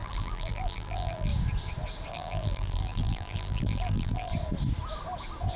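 Spotted dove cooing in short, low, repeated notes, over a busy run of quick high chirps from small birds.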